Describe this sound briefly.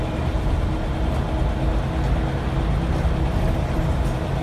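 Scania L94UB single-decker bus heard from inside the saloon while under way: diesel engine running with a continuous low rumble and road noise.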